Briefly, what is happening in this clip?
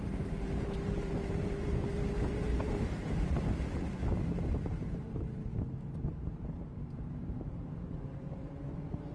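A stock 2019 Mazda Miata's 2.0-litre four-cylinder engine, heard from inside the cabin at track pace over road and wind noise.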